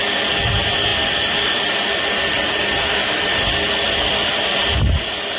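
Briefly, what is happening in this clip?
Hair dryer running steadily, a whirring hiss with a high whine, used to dry the birds' wet feathers.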